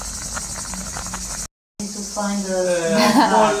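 Fish soup boiling in a pot, a steady fizzing with fine crackling pops from the bubbles, which cuts off abruptly a little under two seconds in. A woman's voice follows and grows louder toward the end.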